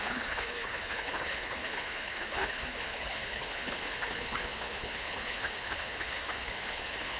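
Steady rushing of running water, with a few faint short high pips in the second half.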